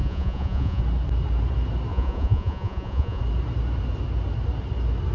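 Honolulu Skyline metro train running on its elevated guideway, heard from inside the car: a steady low rumble with a thin, steady high whine over it.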